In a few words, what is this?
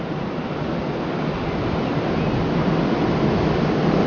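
river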